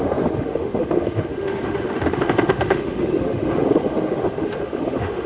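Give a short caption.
Fishing boat's engine running steadily under wind and sea noise.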